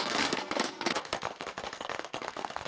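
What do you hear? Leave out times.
Several handguns firing at once in rapid, overlapping shots as a line of shooters empties their magazines, a continuous crackle of gunfire.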